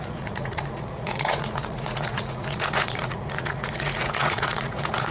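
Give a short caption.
Wax-paper wrapper of a 1990 Topps football card pack crinkling and crackling as it is torn open and peeled back by hand, in several short spells of quick crackles. A steady low hum runs underneath.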